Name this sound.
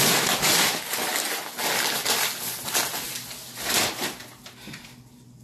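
plastic bag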